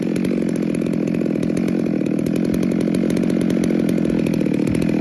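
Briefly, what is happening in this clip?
FarmMac F660 chainsaw, a Stihl 660 clone with a two-stroke engine, running steadily at full throttle while cutting into a large log.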